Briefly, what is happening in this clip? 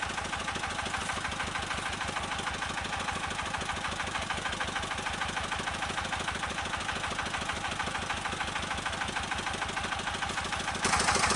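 Single-cylinder diesel engine of a công nông three-wheeled farm dump truck idling steadily with even firing pulses.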